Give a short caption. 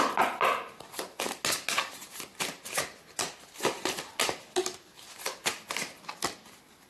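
A deck of tarot cards being shuffled by hand.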